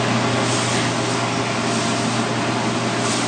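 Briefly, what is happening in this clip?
Steady low machine hum with a hiss, like a ventilation fan or cooling unit. A few faint, brief scrapes come through as a knife slides along the fish's skin on a plastic cutting board.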